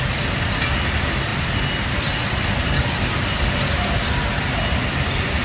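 Steady low room noise with a faint hiss, and no distinct sound standing out.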